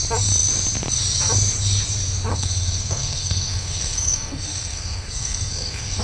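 Steady high-pitched buzzing chorus of insects, crickets or cicadas, with faint short chirps now and then.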